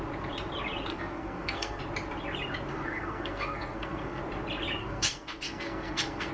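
Pet budgerigars chattering in a cage: a steady stream of short, wavering chirps and warbles with scattered small clicks. Near the end come two louder sharp knocks about a second apart.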